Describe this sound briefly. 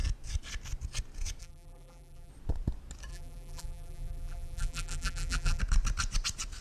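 Pressed eyeshadow scraped out of a plastic palette with a hard tool: long runs of fast, rasping scratch strokes.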